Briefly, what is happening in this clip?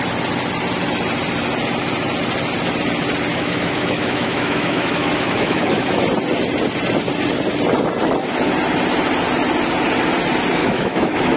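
Heavy monsoon downpour: a steady hiss of rain on a flooded street, with a motorcycle engine running low underneath.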